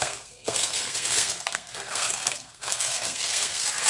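Paper wrapping inside a subscription beauty box crinkling and rustling as it is unfolded by hand, in several spells with short pauses.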